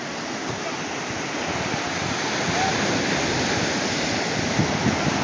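Sea surf washing on the beach: a steady rushing hiss that builds slightly in loudness.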